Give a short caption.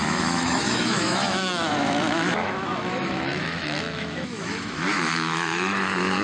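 250cc motocross bikes racing on a dirt track, their engines revving up and down through the corners.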